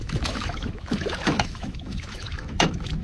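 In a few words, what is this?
wind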